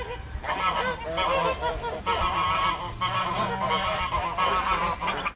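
A group of domestic ducks calling, with many overlapping nasal quacks. Near the end the calling cuts off and a single high duckling peep follows.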